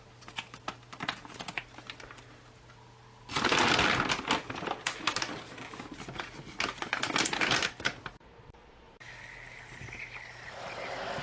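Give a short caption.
Plastic ration packaging crinkling and rustling in irregular bursts as hands handle and pack the heating bag of a self-heating field meal.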